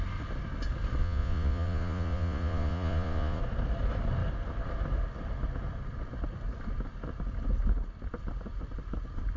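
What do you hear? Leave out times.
Hero XPulse 200 motorcycle's single-cylinder engine running steadily under way, with wind rumble on the action camera's microphone.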